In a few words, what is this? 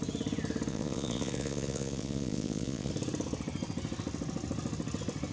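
engine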